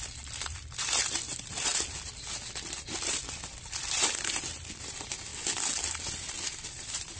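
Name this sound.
plastic wrapping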